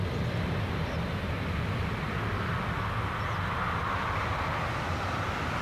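Jet engines of a Boeing 777-300ER running as the airliner taxis: a steady low rumble under a broad hiss that swells slightly midway through.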